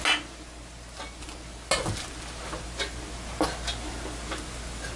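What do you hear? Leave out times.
Kitchen clatter of dishes and utensils.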